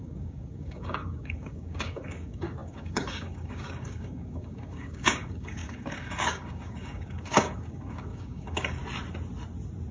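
Wrapping paper being torn and crumpled off a gift box, in scattered rips and crinkles, with two sharper snaps of paper a little past the middle.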